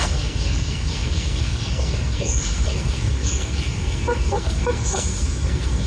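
A hen clucking faintly: four short clucks in quick succession about two-thirds of the way through, over a low steady rumble, with a few faint high chirps scattered through.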